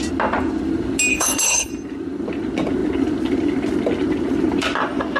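An electric kettle heats with a steady low rumble while ceramic mugs and a teaspoon clink against the counter several times. The loudest clink rings briefly about one and a half seconds in.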